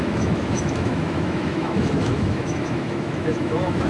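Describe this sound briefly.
Steady engine and road noise of a moving vehicle, continuous without sharp breaks.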